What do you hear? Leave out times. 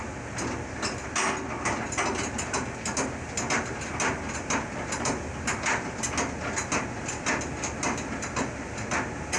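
Hand crank of a semi-trailer's landing gear being turned.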